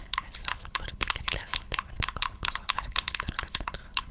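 Close-miked ASMR tapping and clicking: long fingernails tapping rapidly and irregularly, several crisp clicks a second, mixed with the soft mouth clicks of inaudible whispering.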